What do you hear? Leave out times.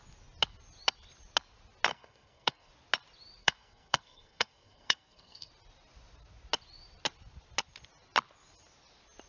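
Small carving axe chopping a wooden spoon blank held on a tree stump.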